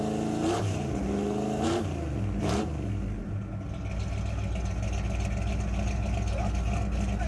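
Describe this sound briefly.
1972 Ford pickup's engine idling through its exhaust, blipped up and back down several times.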